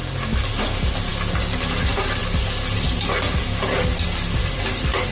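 Sliced onions and curry leaves sizzling in hot oil in a pressure cooker while being stirred with a metal spatula, which scrapes and clicks against the pot again and again.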